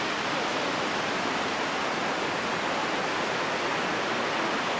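Ocean surf making a steady, even hiss with no distinct wave breaks.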